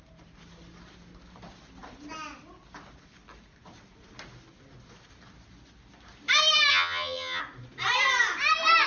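Young children's kihap shouts ('Aya!'). After a quiet stretch, two runs of sharp, high-pitched yells come about six and a half and eight seconds in.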